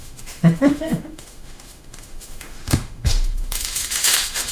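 Foil trading-card pack wrappers crinkling and tearing as a pack is ripped open by hand, with cards being shuffled through; a sharp click near three seconds in.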